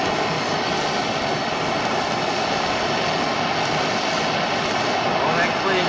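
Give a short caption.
Hand-held gas brazing torch burning steadily, a loud constant rush of flame, as it heats a workpiece in a firebrick jig up to brazing temperature.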